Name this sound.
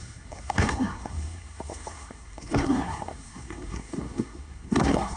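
wrestling bodyslam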